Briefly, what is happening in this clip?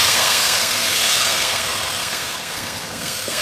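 Water poured into a hot kadhai of fried besan masala and boiled baby potatoes sizzles loudly.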